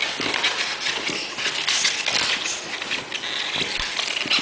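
Handling noises as ribbon ties are worked loose from a toy airplane in a styrofoam packaging tray: irregular scratching, rustling and light tapping, with a sharper knock about four seconds in.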